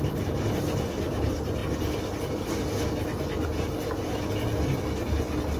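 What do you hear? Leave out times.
Steady hum and bubbling of an aquarium air pump driving a sponge filter, with a few faint clicks.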